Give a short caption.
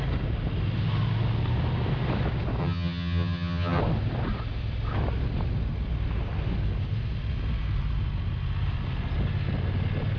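BMW F900XR's parallel-twin engine running while riding, its low note rising and falling with the throttle, under heavy wind rush on the microphone.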